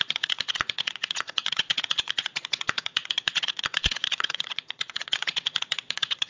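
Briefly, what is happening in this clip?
Continuous typing on a custom KMG TKL mechanical keyboard with an aluminium plate and no PE foam, its switches lubed POM linears built from Kailh red stems in Novelkeys Cream housings, under GMK Modern Dolch 2 keycaps: dense keystroke clacks with a few brief pauses.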